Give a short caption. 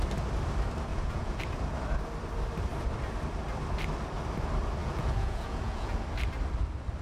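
In-cabin driving noise of a BMW M850i convertible on the move: a steady, loud rumble of engine, tyre and wind noise.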